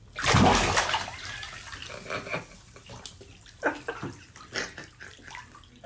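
Bathwater splashing in a bathtub, with one loud splash about half a second in, then quieter sloshing and small splashes.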